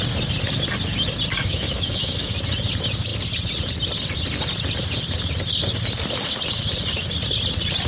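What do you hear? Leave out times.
A large brood of young village chicken chicks peeping all together, a dense chorus of high, short peeps.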